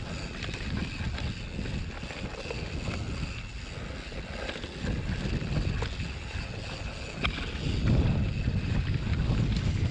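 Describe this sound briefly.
Mountain bike rolling down a dirt singletrack: tyre rumble and the bike's rattle over bumps, with wind noise on the camera microphone.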